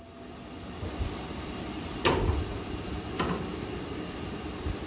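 Two light knocks of metal on the steel axle brackets, about a second apart, as a spirit level is moved against them, over a steady low background hum.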